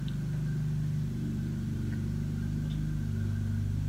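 A lawn mower engine running steadily in the background, heard as a low hum whose pitch shifts slightly about a second in.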